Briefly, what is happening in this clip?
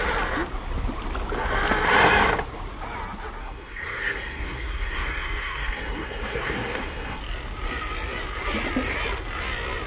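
MN99S 1/12-scale RC Land Rover Defender 90 driving through a shallow, rocky stream: its small electric motor whines while the tyres splash through the water, with several louder splashes.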